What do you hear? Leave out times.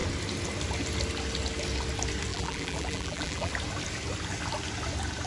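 Water pouring steadily into a koi pond, a constant rushing trickle with many small splashes and drips.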